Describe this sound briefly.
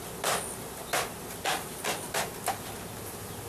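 Wooden package of honey bees being knocked to shake the remaining bees down into the hive: about twenty sharp knocks in three quick runs, after a brief scraping rustle. Under them, the steady buzzing of Russian-Carniolan honey bees.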